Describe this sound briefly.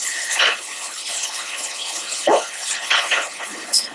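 Wooden spatula stirring a tomato-onion masala in a non-stick frying pan.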